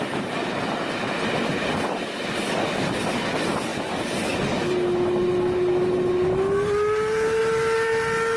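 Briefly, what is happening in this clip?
Train running at speed, heard from an open coach window: a steady rush of wind and running noise with rail clatter.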